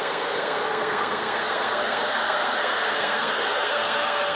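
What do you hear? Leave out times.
Czech Railways class 371 electric locomotive and its passenger coaches rolling past close by: a steady rumble of running gear with a held hum.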